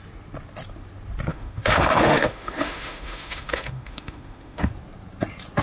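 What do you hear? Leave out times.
Irregular crackling, tearing and cracking noises at uneven intervals, with quiet gaps between them, like hands working with brittle or crinkly material.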